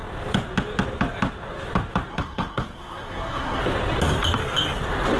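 Kitchen knife chopping peeled bananas on a plastic cutting board: a quick run of sharp knocks, about four a second. The chopping stops about two and a half seconds in and a softer scraping noise follows.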